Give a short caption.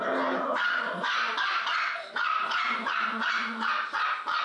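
Small Bichon-poodle and Maltese-poodle mix dogs barking non-stop.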